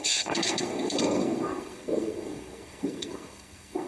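Soft laughter and breathy chuckling with faint murmuring voices in a classroom, coming in short irregular bursts that fade toward the end.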